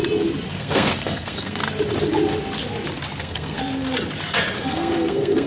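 Doves cooing, several short low coos spread through the moment, with two sharp knocks, one about a second in and one past the middle.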